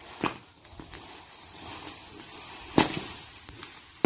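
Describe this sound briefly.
A burning pile of dry leaves, brush and corn stalks, crackling with irregular sharp pops over a light hiss.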